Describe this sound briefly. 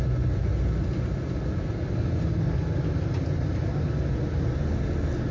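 A car driving along a town street: steady engine and road rumble, heard from inside the car.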